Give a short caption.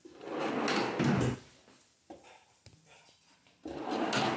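Two plywood drawers sliding on metal ball-bearing telescopic runners, each run ending in a low thump as the drawer stops; at least the first is pushed shut.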